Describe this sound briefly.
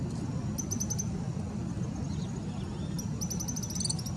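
Tropical kingbird calling: scattered high, thin twittering notes.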